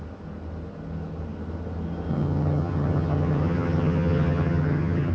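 Low, steady droning hum that swells louder over a few seconds and begins to fade near the end.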